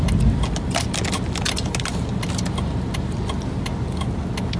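Plastic sweet bag crinkling and crackling as it is handled and rummaged in for a sweet, in many small scattered crackles.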